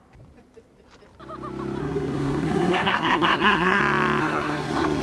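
Dinghy outboard motor running at a steady speed, coming in suddenly about a second in, with people laughing over it.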